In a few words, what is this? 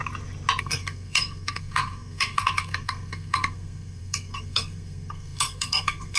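spoon and bowl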